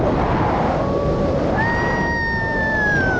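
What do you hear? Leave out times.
Strong wind rushing over the microphone of a paraglider-mounted camera in flight, a steady loud noise.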